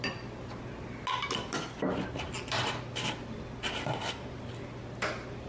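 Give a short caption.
A spoon clinking and tapping against ceramic dishes while seasonings are spooned onto a bowl of soup: about nine light, irregular clinks, some briefly ringing, over a faint steady hum.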